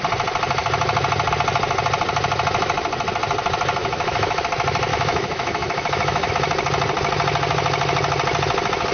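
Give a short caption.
Hydraulic guardrail-post drilling machine at work, its engine running under load as the drill rod bores into the ground: a steady, dense mechanical clatter.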